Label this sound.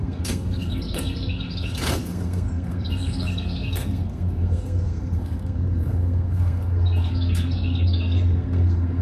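birds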